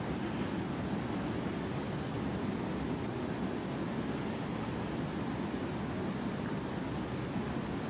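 Insect chorus in summer woodland: a steady, unbroken high-pitched buzz over a low, even rush.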